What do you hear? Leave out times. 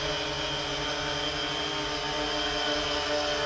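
3DR IRIS quadcopter's electric motors and propellers humming steadily in flight, several steady tones wavering slightly in pitch.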